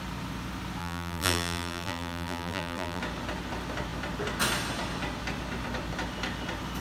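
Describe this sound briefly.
Volvo EC55D mini excavator's diesel engine idling steadily.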